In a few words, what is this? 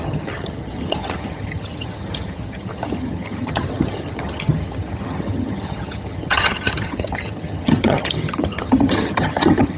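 handling noise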